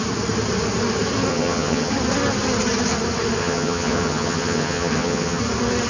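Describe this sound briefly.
Honeybees buzzing at the entrance of a nuc hive: a steady, continuous hum of many bees flying in and out, over a steady high hiss.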